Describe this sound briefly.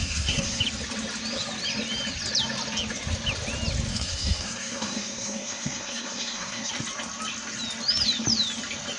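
Wild birds chirping.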